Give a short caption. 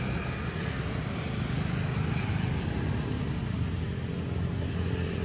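A motor vehicle engine running steadily nearby: a continuous low hum that swells and eases.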